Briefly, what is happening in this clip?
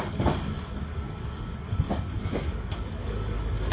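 Manchester Metrolink M5000 tram running, heard from inside the passenger saloon: a steady low rumble broken by sharp clacks.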